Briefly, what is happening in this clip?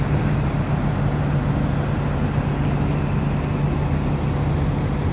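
Steady low hum of an idling engine, even and unchanging throughout.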